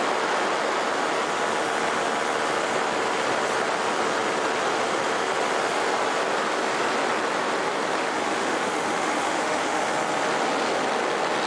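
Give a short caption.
Paramotor engine and propeller running steadily at cruise in flight, a loud continuous drone whose pitch drifts slightly.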